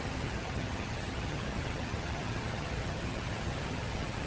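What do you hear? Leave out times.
Steady, even rush of a large waterfall, with a deep low rumble under the hiss of falling water.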